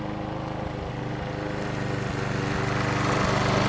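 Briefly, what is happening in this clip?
Walk-behind power lawn mower's small engine running steadily as it is pushed across grass.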